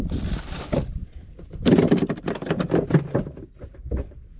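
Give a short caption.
A crappie dropped into a plastic ice cooler and the cooler lid shut.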